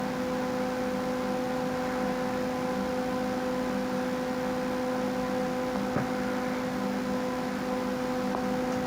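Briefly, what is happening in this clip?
Steady electrical-sounding hum, with a few faint ticks.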